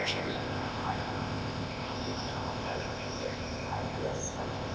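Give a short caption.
City street ambience with a city bus engine running close by and traffic passing.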